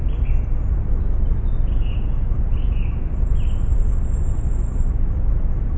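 Forest ambience through a camera trap's microphone: a steady low rumble and hiss, with short bird chirps repeating every second or so and a thin, very high-pitched trill lasting about a second and a half midway.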